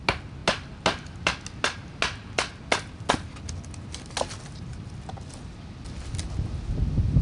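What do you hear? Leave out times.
Turley Model 23 Snake Eater knife chopping and splitting firewood.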